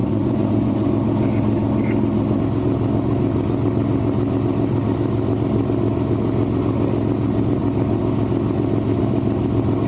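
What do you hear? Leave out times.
Lake cruise boat's engine droning steadily, heard from on board, a low even hum.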